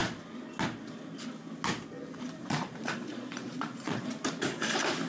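A basketball dribbled on a concrete court: sharp single bounces about once a second, coming closer together near the end.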